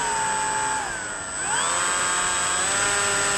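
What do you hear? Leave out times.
Electric motor and propeller of a radio-controlled plane, heard from the plane's own camera, running with a steady whine that rises and falls as the throttle is worked.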